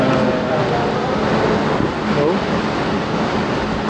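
Indistinct voices in the background over a steady low hum.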